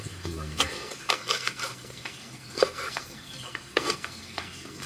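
Kitchen knife chopping pieces of banana stem on a wooden cutting board: irregular sharp knocks of the blade hitting the board, about ten of them.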